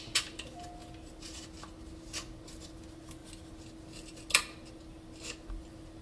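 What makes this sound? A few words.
whetstone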